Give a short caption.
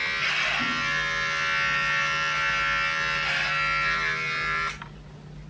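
Corded electric hair clipper buzzing steadily as it is run through the hair.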